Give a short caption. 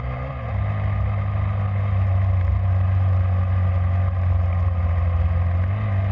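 Snowmobile engine running at speed, its pitch rising and falling with the throttle.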